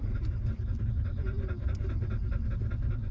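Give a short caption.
Mother dog panting quickly and steadily, over a constant low rumble.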